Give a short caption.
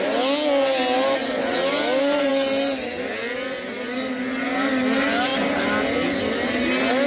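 Several racing snowmobile engines running hard together, a loud overlapping whine whose pitch keeps rising and falling as the sleds pass and accelerate around the track.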